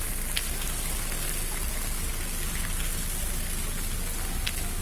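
Steady outdoor street hiss with a low rumble, broken by a few brief sharp clicks.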